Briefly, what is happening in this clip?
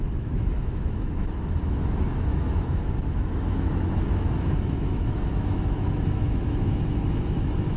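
Wind buffeting the microphone on a moving motorcycle, over the steady noise of its engine and tyres at road speed.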